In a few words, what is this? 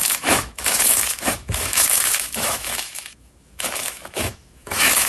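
slime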